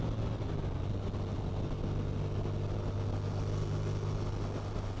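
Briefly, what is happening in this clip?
Ducati Monster's L-twin engine pulling under acceleration.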